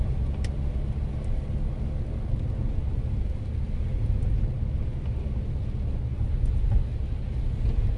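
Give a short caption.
Road noise heard inside a moving car on a wet road: a steady low rumble with the hiss of tyres on water.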